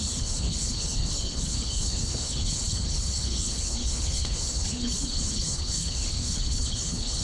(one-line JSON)
{"title": "Maweni Farm, Soni, nr Lushoto, Tanzania - behind the house - inhabited landscape 2", "date": "2011-12-08 18:00:00", "latitude": "-4.86", "longitude": "38.38", "altitude": "1284", "timezone": "Africa/Dar_es_Salaam"}